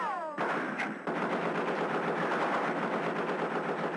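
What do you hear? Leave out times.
Machine-gun fire.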